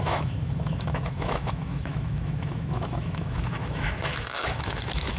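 Hands opening a taped cardboard box: faint handling at first, then a short tearing sound about four seconds in and a sharp snap near the end.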